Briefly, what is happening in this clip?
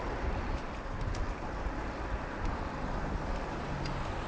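Steady wind and tyre noise from a road bike riding along a road with car traffic, a car's engine hum rising briefly early on and a few sharp clicks.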